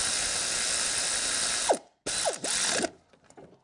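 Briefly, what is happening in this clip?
A power ratchet runs with a steady hiss as it drives down a bolt beside an engine's water pump.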